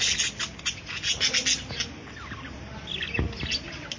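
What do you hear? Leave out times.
A group of budgerigars chirping and chattering in bursts of rapid, high notes, with short lulls between the bursts.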